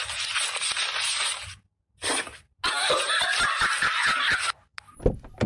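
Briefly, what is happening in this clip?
Paper banknotes being handled and counted, a loud crisp rustling and crackling in two long stretches with a brief burst between.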